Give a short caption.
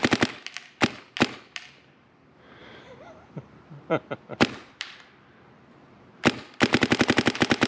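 ICD Promaster paintball marker firing rapid strings of shots.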